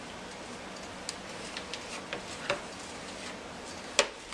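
A few scattered clicks and knocks from a plastic toy rocking horse as a small child climbs on and rocks it, the loudest knock about four seconds in, over quiet room tone.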